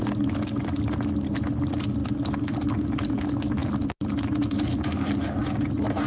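Thick tomato sauce simmering in a pan, bubbling with many irregular small pops and ticks, over a steady low hum. The sound cuts out for a moment about three and a half seconds in.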